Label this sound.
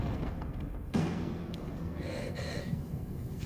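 breathing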